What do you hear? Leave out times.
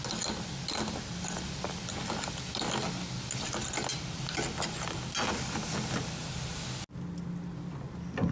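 Water boiling hard in a steel pot with baking soda and aluminium foil: a steady fizzing hiss with many sharp pops and clicks.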